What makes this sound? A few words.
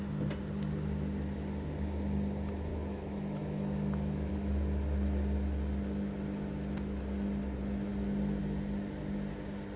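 hum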